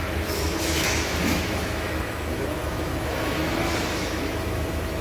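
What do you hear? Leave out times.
Steady low hum of a standing forklift, heard from its cab.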